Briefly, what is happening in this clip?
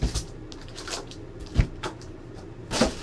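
Foil trading-card packs being handled: crinkling wrappers and several light knocks and taps, spaced irregularly, as packs are moved and set down on the table.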